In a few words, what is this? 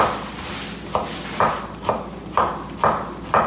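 knife chopping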